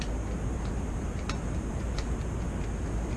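Small wire jig hooks being handled, giving a few light, irregular metallic clicks over a steady low hum and hiss.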